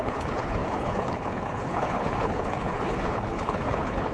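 Steady road and tyre noise from a car driving on a gravel road, with a deep rumble underneath.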